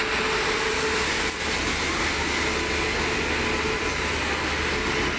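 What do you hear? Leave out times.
Electric-hauled passenger train pulling out of the station.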